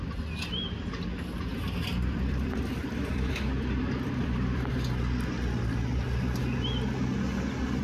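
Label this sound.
backhoe loader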